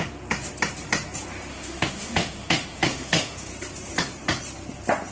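A quick run of sharp knocks or taps, about three a second, with a short break after the first second and a half, stopping about five seconds in.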